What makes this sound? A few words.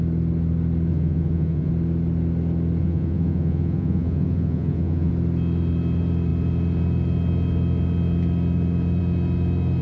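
airplane engine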